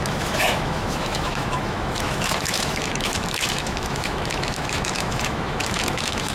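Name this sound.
plastic bag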